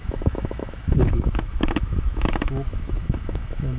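Hand tools working on the bolt at the front of a rear differential: a run of sharp metallic clicks and knocks in short clusters, the heaviest knock about a second in.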